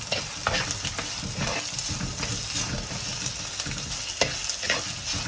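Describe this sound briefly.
Sliced onions, green chillies and curry leaves sizzling in hot oil in a clay pot, with a spatula scraping and stirring them against the pot every so often.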